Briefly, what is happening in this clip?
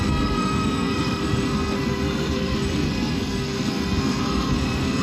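Boeing CH-47 Chinook's auxiliary power unit, a small gas turbine, running with the rotors still: a steady high whine over a low rumble.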